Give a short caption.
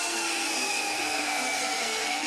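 Sliding compound mitre saw running and cutting through a wooden board, a steady motor whine that wavers slightly in pitch as the blade works through the wood.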